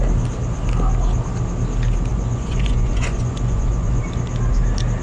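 Crickets trilling steadily, a fast even pulsing, over a low steady hum, with a few faint clicks.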